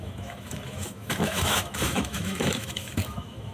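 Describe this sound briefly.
Light clicks of a phone being handled.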